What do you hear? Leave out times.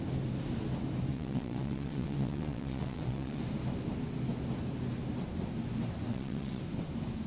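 Berlin U-Bahn small-profile train, an A3L92 coupled to an A3E, entering an underground station.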